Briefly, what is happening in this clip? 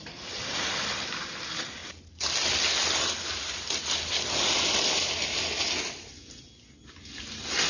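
Dry leaf litter, twigs and cut brush crackling and rustling as they are raked and dragged across the ground with a long pole, in several long swells.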